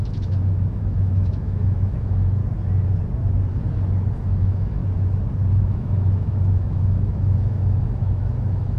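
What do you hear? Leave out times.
Waterfront ambience: a steady low rumble.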